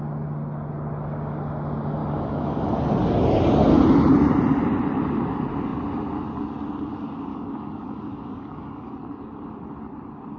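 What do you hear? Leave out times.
Aircraft flying over: a steady low drone.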